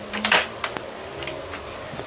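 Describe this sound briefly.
Plastic and metal parts inside an opened-up HP LaserJet Pro M278–M283 series laser printer being handled by hand.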